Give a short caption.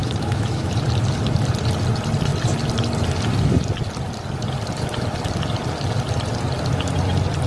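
Pork belly and eggplant frying in oil in a wok: a steady sizzle full of fine crackles and pops, over a low steady hum.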